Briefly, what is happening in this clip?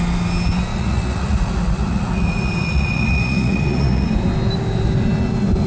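Radio-controlled 57-inch 3D Hobby Shack Extra 330SC aerobatic model plane in flight, its motor and propeller making a steady drone whose pitch shifts a little as the plane moves.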